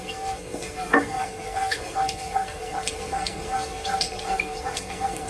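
Wooden spatula moving through heating oil in a kadai: faint irregular ticks and clicks, a few a second, with one sharper click about a second in, over a faint steady hum.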